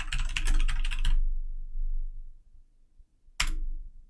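Typing on a computer keyboard: a quick run of keystrokes for about a second and a half, then a single click near the end.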